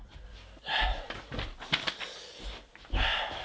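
A man's heavy, breathy huffs and gasps, two long ones, with a sharp knock just after the start and a few small knocks and clicks in between.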